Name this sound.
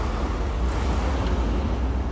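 car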